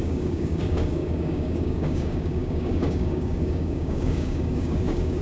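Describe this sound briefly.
Komatsu replacement diesel engine of a JR Kyushu KiHa 40 8000-series railcar idling steadily while the car stands still, heard from inside the passenger cabin, with a few faint knocks.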